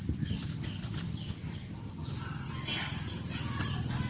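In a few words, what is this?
rooster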